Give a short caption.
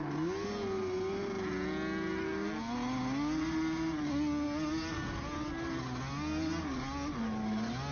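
Yamaha sport quad engine running hard in the sand, its revs rising and falling constantly with the throttle.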